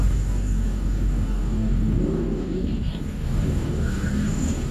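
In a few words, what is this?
traffic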